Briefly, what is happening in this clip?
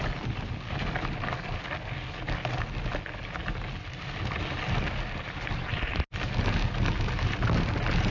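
All-mountain enduro mountain bike rolling over a rough, stony dirt track: a busy crackle of knobby tyres on loose gravel and dry leaves, with many small knocks and rattles from the bike over the bumps.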